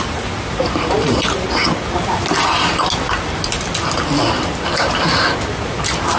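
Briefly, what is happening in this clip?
Close-miked eating sounds: chewing, lip smacking and finger licking of fufu with slimy ogbono soup, made up of irregular wet clicks and smacks.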